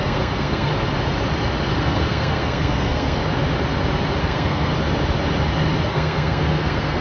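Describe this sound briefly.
Diesel truck engine idling steadily with a low drone.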